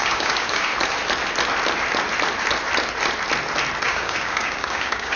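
Audience applauding: loud, steady clapping from a room full of seated guests, easing slightly near the end.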